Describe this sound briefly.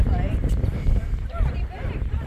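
Wind buffeting the microphone in a gusty low rumble, with faint, indistinct voices of people talking now and then.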